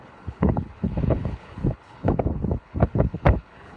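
Strong, gusty wind buffeting the microphone in irregular low gusts, starting about half a second in.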